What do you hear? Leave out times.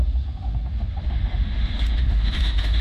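A glider begins its takeoff roll on aerotow.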